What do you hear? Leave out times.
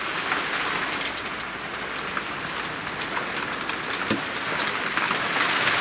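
Small metal clicks and taps as a bolt and a metal hold-down clamp are handled and fitted on an MDF spoilboard, over a steady hiss.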